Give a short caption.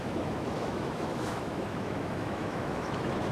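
Atlantic surf: waves breaking and washing in.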